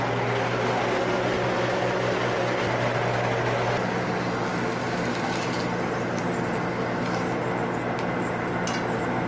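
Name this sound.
frying pan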